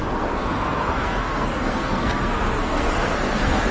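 Steady road traffic noise: cars passing along the street.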